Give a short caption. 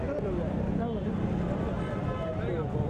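Several voices talking over one another.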